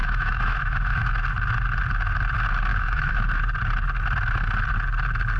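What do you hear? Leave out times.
Bobsled running down an ice track, heard from a camera mounted on the sled: a loud, steady rumble and hiss of the steel runners on the ice, with wind.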